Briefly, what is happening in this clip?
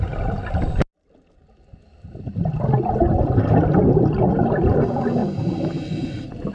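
Scuba regulator breathing heard underwater: long rushing, gurgling surges of exhaled bubbles, with short higher hisses between them.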